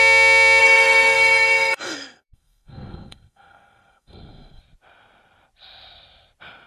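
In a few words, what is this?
ocean waves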